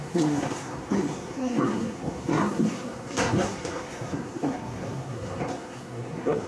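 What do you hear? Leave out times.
Indistinct voices of people talking, with occasional sharp knocks and clatter.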